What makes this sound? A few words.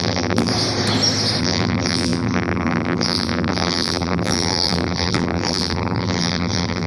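bird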